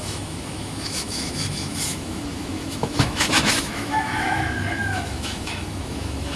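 A rooster crowing faintly once, midway through, over a few light knocks of a plastic bench scraper cutting through dough onto a metal baking tray; the knocks are the loudest sounds.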